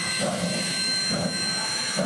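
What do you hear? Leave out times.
1913 0-4-0 steam locomotive No. 30 hissing steam.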